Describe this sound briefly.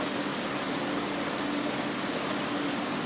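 Steady rush of water circulating in a marine aquarium, with a constant low hum from the tank's pump.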